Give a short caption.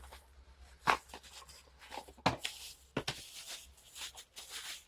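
Cardboard packaging and a plastic bag rustling and clicking as a USB mini electric garlic chopper is unboxed and handled.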